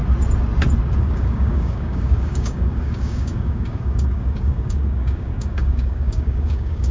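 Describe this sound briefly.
Cabin noise of a Rolls-Royce Silver Spirit driving at low speed.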